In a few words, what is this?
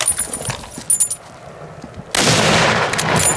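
shotgun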